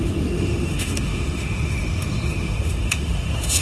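Small clicks of the anemometer's plastic cups being wiggled loose from the rotor by hand: one sharp click about three seconds in, then a few lighter ones near the end, over a steady low outdoor rumble and a faint high whine.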